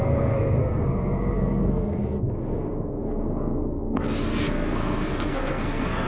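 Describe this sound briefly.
City bus cabin while riding: steady engine and drivetrain rumble.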